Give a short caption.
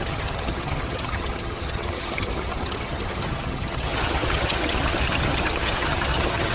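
Meat, potatoes and peppers frying in a cast-iron cauldron: a hissing sizzle with crackles and the scrape of a utensil stirring.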